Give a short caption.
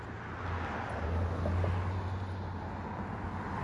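Road traffic on the road alongside: vehicles passing.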